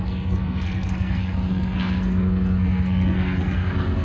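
Steady low drone of an aircraft engine running nearby, an even hum with no change in pitch.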